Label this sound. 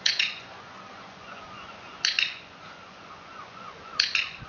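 clicker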